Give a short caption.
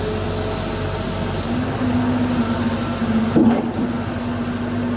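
JCB JS130 tracked excavator's diesel engine running steadily while the boom and bucket are worked.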